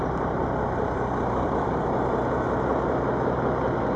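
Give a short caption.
1982 Cummins 290 turbo diesel engine in a bus, idling steadily.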